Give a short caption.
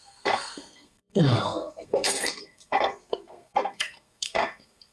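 Close-miked eating sounds of fufu dipped in banga soup and eaten by hand: wet chewing, lip smacking and slurping in quick, irregular bursts.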